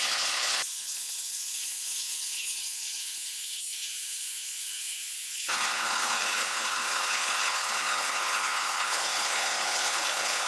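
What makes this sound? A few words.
power tools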